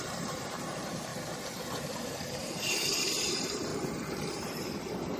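Water from a garden hose running into a 30-gallon water bladder as it fills: a steady, even rush, with a louder hiss for about a second near the middle.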